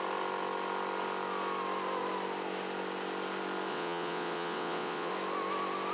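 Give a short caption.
2019 Yamaha 6 hp four-stroke single-cylinder outboard motor running at wide-open throttle, a loud, steady engine note.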